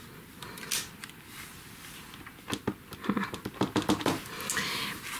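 A clear rubber stamp on an acrylic block being pressed onto card stock and lifted off: sharp plastic clicks and taps, the loudest about half a second in and a quick run of them after three seconds, then the card is handled with a paper rustle near the end.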